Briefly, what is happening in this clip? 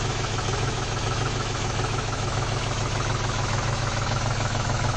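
John Deere 5050D tractor's three-cylinder, 2900 cc non-turbo diesel engine idling steadily just after starting, with a rapid, even beat of firing pulses.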